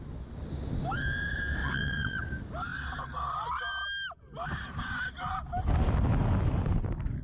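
Two young women screaming in long, high-pitched held screams, with a shouted exclamation between them. Later a rush of wind over the microphone as they are flung upward.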